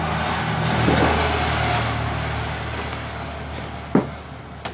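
A low background rumble over a steady hum swells in the first couple of seconds and fades. About four seconds in, a sharp click of metal tweezers taking hold of a small chip, then a fainter click.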